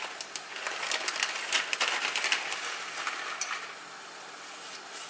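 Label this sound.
boiling water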